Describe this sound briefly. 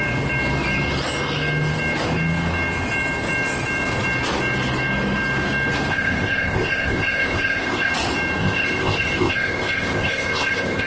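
Freight train cars rolling slowly past, with wheels clattering on the rails. Over it a grade-crossing bell rings steadily.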